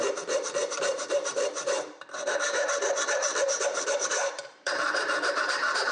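Metal hand file scraping rapidly against the cast aluminum edges of a cut-out in a small engine block, cleaning up thin leftover slivers in the corners. It breaks off briefly twice, about two and four and a half seconds in.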